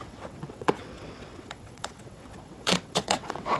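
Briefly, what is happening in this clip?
Packaging being handled: short, irregular rustling, crinkling and tearing of paper and plastic as an advent calendar door is opened and a small pair of socks unwrapped.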